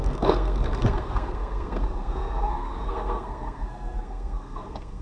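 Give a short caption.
Car driving, a steady low rumble of engine and road noise.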